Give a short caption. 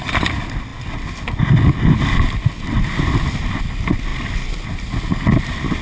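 Irregular rustling and scuffing of long grass as a fallen KTM 250 EXC enduro bike is heaved and dragged on a slope, with a couple of sharp knocks from the bike being handled.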